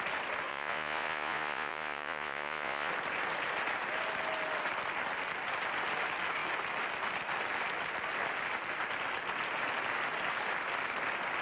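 Studio audience applauding steadily and heavily.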